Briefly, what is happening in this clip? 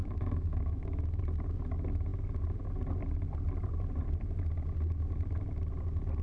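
Motorboat engine running steadily at speed, a low, even drone with water noise from the moving hull.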